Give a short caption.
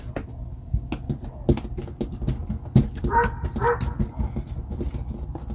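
A cat jumping up against a leaded-glass window pane: scattered taps and knocks on the glass.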